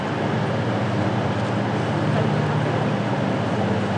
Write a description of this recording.
glasgow central station, rush hour, diesel train engine rumble